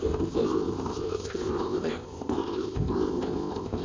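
Young male desert lions fighting, with continuous loud, rough roars and snarls as they scuffle in sand.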